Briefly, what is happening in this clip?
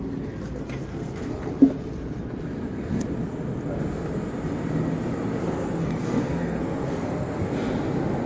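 Tower crane cab noise: a steady mechanical rumble and hum as the crane runs and swings, growing slightly louder.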